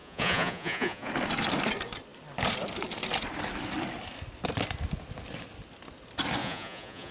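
Bicycles riding over and jumping a dirt ramp: bursts of tyre noise on loose dirt and several sharp knocks from landings and rattling bike parts.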